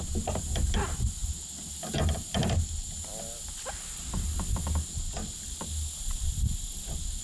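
A steady, high-pitched insect drone, with wind rumbling on the microphone and scattered short clicks and knocks, a cluster of them about one and a half to two and a half seconds in.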